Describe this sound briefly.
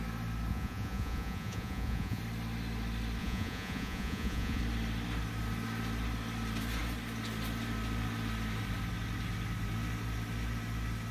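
Compact tractor's engine running steadily as it works its front-end loader carrying pond spoils for backfill.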